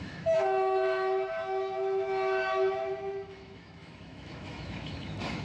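Pakistan Railways diesel locomotive's horn sounding one long, loud blast of about three seconds, followed by the locomotive's engine and the wagons rolling in slowly.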